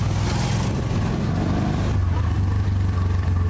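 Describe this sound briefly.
Tuk-tuk (auto-rickshaw) engine running under way, a steady low drone heard from inside the open passenger cabin, with road and traffic noise.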